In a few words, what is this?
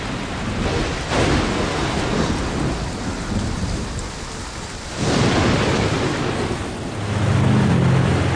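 thunderstorm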